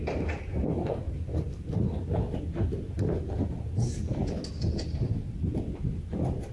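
Hoofbeats of a Canadian horse moving loose on soft arena footing: a run of irregular, dull thuds. There is a brief hiss about four seconds in.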